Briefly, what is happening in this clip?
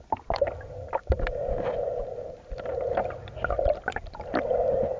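Muffled underwater sound picked up by a submerged action camera.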